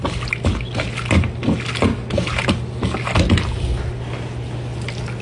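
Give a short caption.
A soapy scrub sponge being squeezed and worked in a sink of water: irregular squelching, foam crackling and dripping over a steady low hum. The sound cuts out briefly several times.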